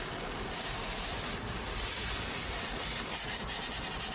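Dry uncooked rice being scooped and poured into a rice pot, a steady dry hiss of grains, with a quick rapid rattle of grains about three seconds in.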